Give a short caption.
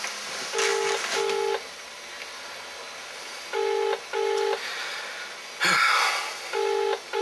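Australian double-ring ringback tone played through a BlackBerry mobile phone's speaker.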